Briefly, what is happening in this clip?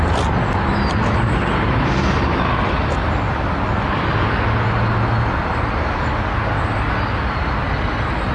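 Diesel freight locomotives rolling slowly at low throttle: a steady low engine rumble with a haze of wheel and rail noise.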